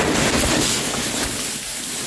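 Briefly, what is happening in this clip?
Oxford Sandy and Black piglets moving about and rooting in straw bedding, a rustling noise with scattered clicks.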